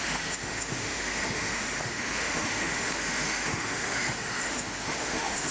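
Engine of a small fire-brigade pump truck running steadily as the truck rolls slowly past at close range.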